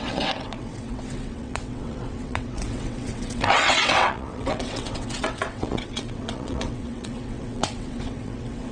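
LEGO Technic plastic beams, pins and gear parts clicking and clattering as they are handled and pressed onto a gearbox frame, with a louder, longer rattle about three and a half seconds in.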